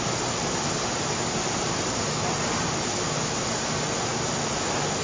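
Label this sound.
laser marker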